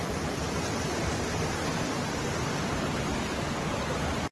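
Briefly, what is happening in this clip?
Floodwater rushing steadily as a dense, even hiss.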